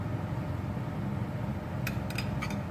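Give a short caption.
A few light clinks of a metal utensil against a glass dish.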